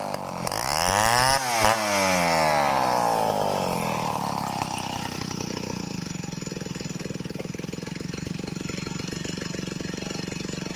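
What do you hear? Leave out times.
Stihl 070 two-stroke chainsaw running unloaded.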